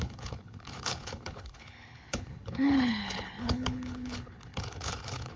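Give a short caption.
Plastic Megaminx puzzle clicking and clacking in quick, irregular bursts as its faces are turned during a speed solve.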